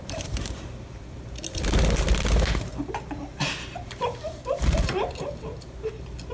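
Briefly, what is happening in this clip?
Pet budgies in a wire cage making small clicks and scratches and a few soft short chirps.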